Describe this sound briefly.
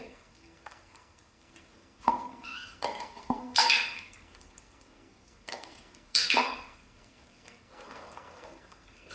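Dog bowls knocking and clinking against each other and the floor.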